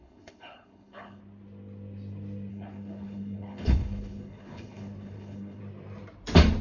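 Hoover DynamicNext washing machine's motor humming steadily as the drum turns for a few seconds during the wool cycle's gentle rinse, with two loud thumps about three and a half and six and a half seconds in.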